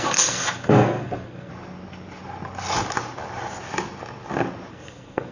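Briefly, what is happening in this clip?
Handling noise of a hardcover picture book being held up and regripped: soft rustles and light taps.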